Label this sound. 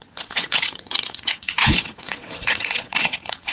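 card pack wrapper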